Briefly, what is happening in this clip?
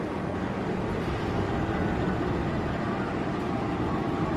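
Diesel locomotives running steadily at the platform.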